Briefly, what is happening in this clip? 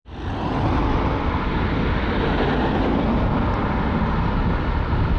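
Road traffic on a town street.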